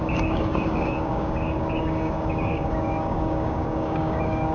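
A steady low hum holding a few fixed tones, with faint short high chirps in the first three seconds.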